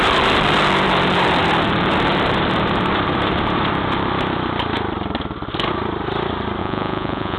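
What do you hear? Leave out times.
Apollo AMD1 125cc dirt bike engine running under way, its pitch rising and falling as the throttle is worked.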